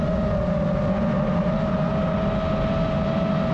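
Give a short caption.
DJI FPV drone's motors and propellers whining steadily in flight.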